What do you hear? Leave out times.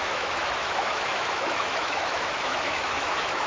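Shallow woodland brook running over stones, a steady babble and splash of water.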